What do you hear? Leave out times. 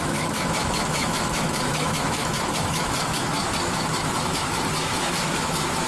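Richpeace automatic sewing machine running while it sews a zigzag stitch.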